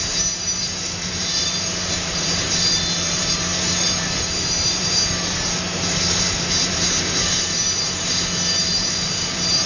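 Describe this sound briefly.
High-speed dental handpiece running steadily as its straight fissure burr grinds a cavity into the occlusal surface of a typodont molar, giving a high whine over a gritty grinding sound. A constant low hum sits underneath.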